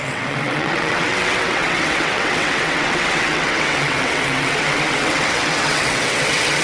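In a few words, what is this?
pulling tractor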